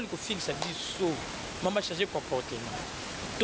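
A person talking in short phrases over a steady background hiss.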